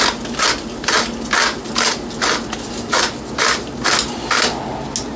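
Pepper mill grinding peppercorns by hand: a crunchy grating in short, even strokes, about two twists a second.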